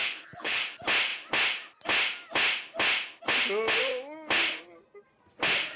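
A rapid run of about eleven sharp, loud slapping blows struck on a man, roughly two a second and very even, with a short pause before a last blow near the end. A man's cry rises and falls about three and a half seconds in.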